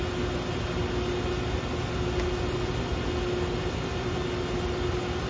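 Steady hum of a horizontal machining center standing under power: a constant mid-pitched tone over low rumble and hiss.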